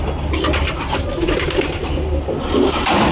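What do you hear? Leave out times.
Domestic pigeons cooing, with repeated clicks and rattles of a wire-mesh pigeon pen being handled.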